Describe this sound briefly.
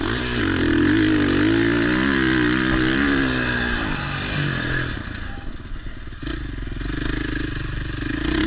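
Motocross dirt bike engine being ridden around a track, the revs climbing and dropping over and over as the throttle is worked.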